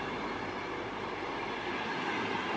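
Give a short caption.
Passenger coaches of a departing InterCity train rolling past close by, wheels clattering over the rail joints. The sound grows gradually louder as the train gathers speed.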